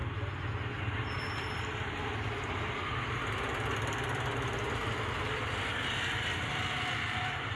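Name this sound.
background hum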